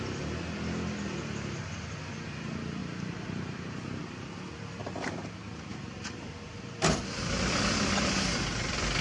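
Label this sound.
truck engine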